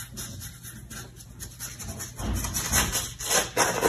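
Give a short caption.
Paintbrush working oil paint across a canvas: a dry, scratchy rubbing of bristles in stretches of strokes, broken by a few short pauses.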